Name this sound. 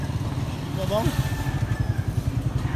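motorcycle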